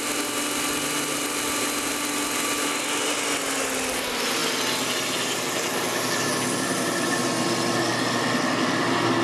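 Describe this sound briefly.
Belt-type crankshaft polishing machine running, its abrasive belt rubbing on the journals of a Porsche 911E crankshaft that the lathe turns slowly.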